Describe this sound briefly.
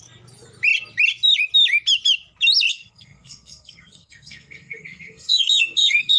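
Oriental magpie-robin (kacer) singing.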